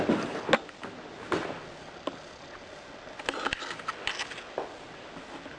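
Footsteps crunching and clattering over loose rock and debris on a tunnel floor, in irregular clusters: a run of steps at the start, single knocks after, and another run about three seconds in.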